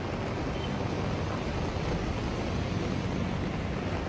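Steady rushing noise of traffic driving through a flooded, rain-soaked road, with water spraying off the tyres.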